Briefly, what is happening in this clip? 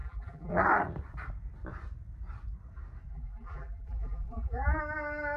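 Dog moaning and grumbling in short bursts.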